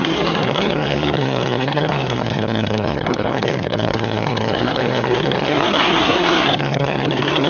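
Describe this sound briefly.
Quad bike engine racing, its pitch rising and falling again and again as the throttle opens and closes and it shifts gear.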